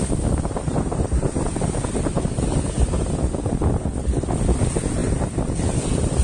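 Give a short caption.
Wind buffeting the microphone in a heavy, gusting rumble, over small sea waves washing onto the sand.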